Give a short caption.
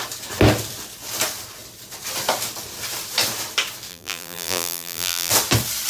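Scattered kitchen clatter: bowls, dishes and utensils knocked and set down on a countertop, with irregular knocks and a ringing clink.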